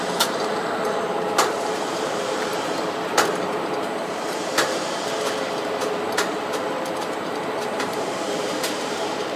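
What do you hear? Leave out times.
Hose-building lathe running as it winds rope onto a hose mandrel.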